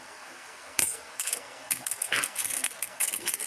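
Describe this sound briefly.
A pile of metal coins clinking and jingling against one another as they are handled.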